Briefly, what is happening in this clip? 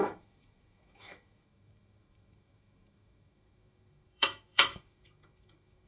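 Small scooter parts and tools being handled on a workbench: a few light clicks and rustles.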